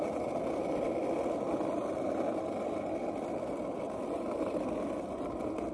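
Steady rushing noise of riding a bicycle at speed: wind over the microphone and tyres rolling on the pavement, with no breaks or knocks.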